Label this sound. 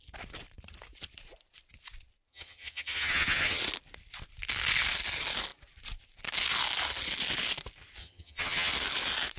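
velcro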